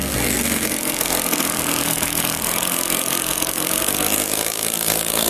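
Small combustion engine of a radio-controlled model seaplane running steadily at low throttle as the model taxis on the water, its pitch rising near the end as the throttle is opened.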